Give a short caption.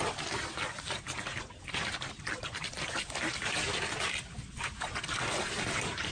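Shallow floodwater splashing and sloshing as gloved hands and a stick rake leaves and debris out of a clogged street drain. The splashes come irregularly for most of it.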